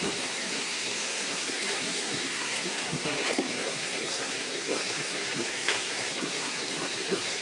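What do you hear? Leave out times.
Water rushing and churning steadily in a bubble-filled bathtub.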